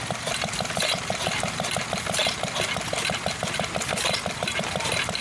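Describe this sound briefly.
Small vintage stationary engines running one after another. First a small twin-cylinder engine keeps up a fast, even beat.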